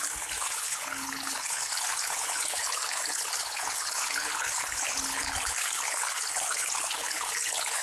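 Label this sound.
water trickle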